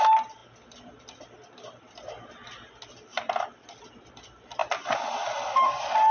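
Cuckoo clock calling: two short whistle notes, high then lower, over a hiss of bellows air at the start, then faint ticking of the movement for several seconds, a couple of clicks, and the strike train running again about four and a half seconds in with another high-then-low cuckoo call.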